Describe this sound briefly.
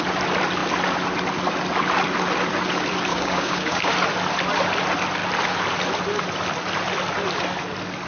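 A cargo ship's bow wave rushing and splashing against the hull, with a steady low engine hum underneath.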